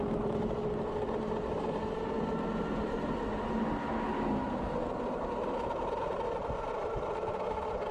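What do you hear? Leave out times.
Electric drive motor of a converted Kawasaki KLX motorcycle whining steadily under way, its pitch sinking slowly as the bike slows, over constant wind and road noise.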